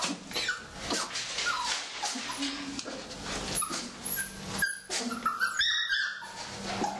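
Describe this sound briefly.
Puppies whimpering and yipping in short, high, rising cries, hungry and excited at feeding time, with scattered knocks among them.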